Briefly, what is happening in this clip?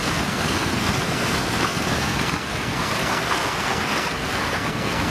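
Sailboat motoring on flat calm water: a steady rush of water along the hull and wind on the microphone, with the inboard engine's low, steady hum underneath.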